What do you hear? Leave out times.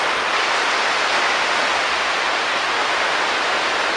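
Steady, even rushing of sea surf and wind, with no separate events standing out.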